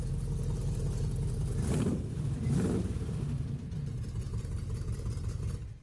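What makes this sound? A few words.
car engine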